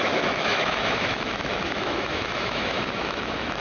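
Boeing 737 jet engines at takeoff thrust: a broad roar that is loudest at first and fades steadily as the airliner rolls away down the runway.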